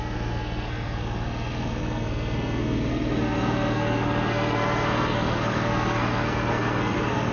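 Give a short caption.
Old water truck's engine running while driving, heard from inside its cab, its pitch steady and the level slowly rising.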